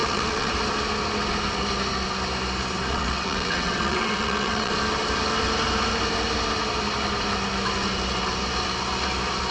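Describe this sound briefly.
Snowmobile engine running at trail speed.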